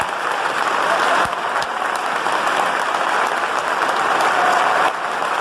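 Audience applauding in a large church: many hands clapping steadily.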